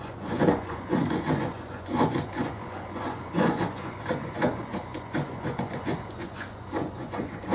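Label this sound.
knife on wood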